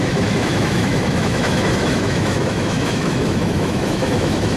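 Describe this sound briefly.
Empty flatcars of a freight train rolling past close by: a steady, loud rumble and clatter of steel wheels on the rails.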